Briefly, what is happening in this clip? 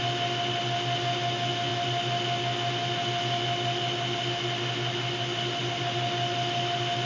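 Metal lathe running at a steady speed with a ductile iron workpiece spinning in the chuck: a steady hum with a high whine from the motor and gears.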